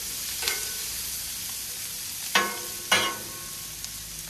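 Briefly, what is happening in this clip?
Sliced onions sizzling in butter on a Blackstone flat-top griddle over medium heat.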